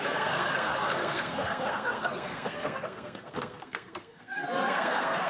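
Studio audience laughing in two long swells, with a brief lull and a few sharp knocks in between.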